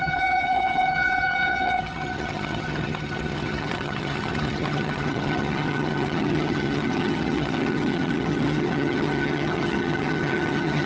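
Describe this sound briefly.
Heavy rain hissing.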